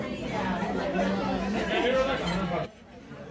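Restaurant dining-room chatter: several voices talking at once at nearby tables. The sound drops away suddenly about two and a half seconds in.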